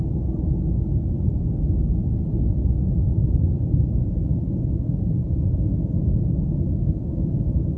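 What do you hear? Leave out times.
Steady low rumble of a car driving at highway speed, heard inside the cabin: tyre and road noise on a snow-covered road with the engine under it.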